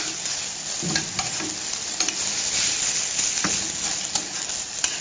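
Chicken breast strips and sliced mushrooms sizzling in butter and oil in a nonstick frying pan, with a steady hiss, while being stirred. The stirring utensil clicks and scrapes against the pan now and then.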